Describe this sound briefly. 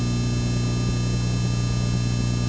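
Steady low electrical hum with a faint hiss, unchanging throughout; no other sound.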